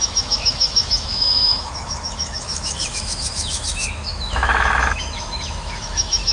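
Birdsong: a bird twice sings a quick run of high repeated notes ending in a longer held note, with other calls between, a rapid run of dry clicks about two and a half seconds in, and a faint steady hiss of insects underneath.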